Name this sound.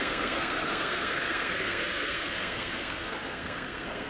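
waterfall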